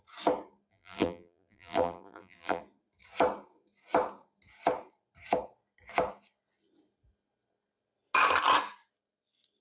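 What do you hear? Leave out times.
Kitchen knife chopping a carrot on a cutting board.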